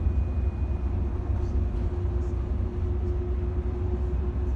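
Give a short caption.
Solaris Urbino 15 city bus driving, heard from inside near the front: a steady low drone of engine and road rumble with a constant hum above it. Small rattles and clicks are scattered throughout.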